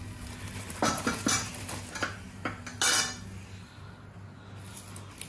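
Metal clinks and knocks of a wire-mesh frying basket and steel utensils against the pan and a steel worktop as fried samosas are lifted out and carried over. There are about half a dozen sharp knocks, the loudest clatter about two and a half seconds in, over a steady low hum.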